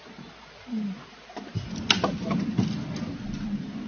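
Light metallic clinking and clatter of camping gear being handled, with a few sharp clicks in the second half.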